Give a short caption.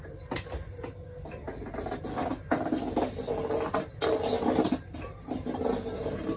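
Pencil scratching along the wall as a line is drawn against a spirit level, in irregular strokes with a few small knocks of the level against the wall.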